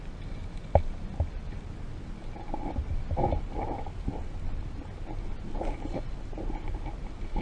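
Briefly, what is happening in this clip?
Muffled underwater sound heard through a camera's waterproof housing as a diver moves through a rock crevice: low gurgling and soft bumps of water and movement.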